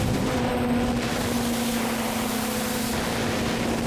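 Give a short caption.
Quadcopter's electric motors and propellers humming steadily in flight, the pitch shifting slightly now and then, with wind rushing over the onboard camera's microphone.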